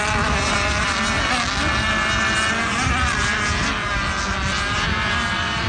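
Several radio-controlled racing boats' small engines running flat out together, a high overlapping whine whose pitch rises and falls as the boats speed round the course.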